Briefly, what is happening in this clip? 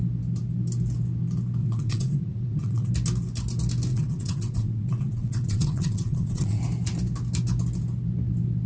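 Typing on a computer keyboard: quick runs of key clicks in bursts with short pauses between them, over a steady low hum.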